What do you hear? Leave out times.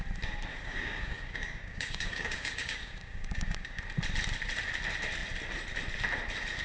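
Rumbling handling noise from a camera carried by a moving paintball player, with a few scattered sharp knocks.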